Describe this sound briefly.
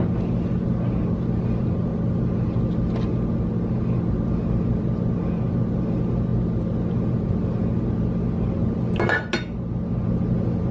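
Scattered clinks and knocks of dishes and utensils during sandwich assembly.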